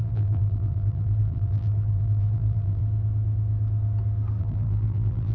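A boat engine running steadily with an even, deep drone, with a few faint knocks on top of it; the drone shifts slightly near the end.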